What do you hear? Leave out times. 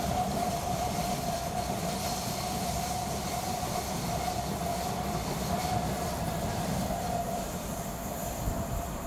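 A passenger train running past on the track, a steady rumble of wheels and cars with a thin, held squeal of the wheels on the rails.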